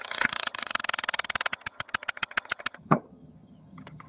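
An orange mallet tapping the new harmonic balancer (crankshaft pulley) of a 1996–2001 Toyota Camry four-cylinder onto the crankshaft to seat it. The taps come in a rapid run that thins out, then one louder knock about three seconds in, and a few light metal clicks near the end as the crank bolt and washer are handled.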